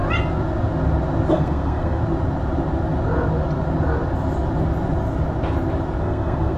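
Domestic cats giving several short meows and chirps a second or two apart, over a steady background noise.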